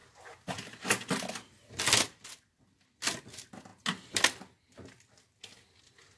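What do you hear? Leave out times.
Irregular crunches, scrapes and knocks.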